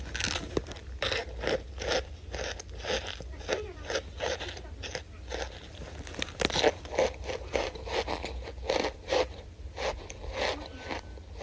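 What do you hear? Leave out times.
Close-up mouth sounds of someone biting into and chewing hard, crumbly chunks: a long run of sharp, irregular crunches.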